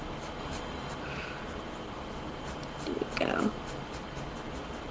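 Black felt-tip marker scratching on sketchbook paper in quick short strokes, about three a second, as areas are filled in. A brief vocal sound breaks in about three seconds in.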